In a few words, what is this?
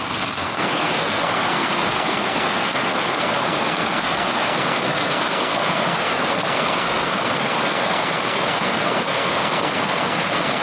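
stream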